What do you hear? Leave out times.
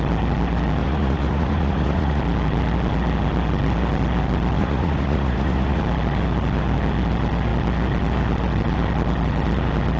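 Ship's diesel machinery running steadily: a constant low engine drone with an even hiss of noise over it, from the ferry and the tugboat pushing against its hull.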